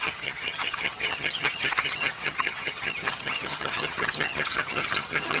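Animal calls: a rapid, continuous run of short, high, arched calls, several a second, mixed with small clicks.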